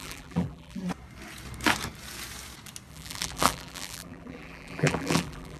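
Joints cracking during a chiropractic adjustment: a run of short, sharp pops and crackles, about six in all, spread across a few seconds, with faint rustling between them.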